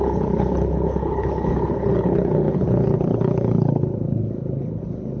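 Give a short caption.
Motorcycle engine running under way as the bike rides along the road, a steady low engine note with wind and road hiss.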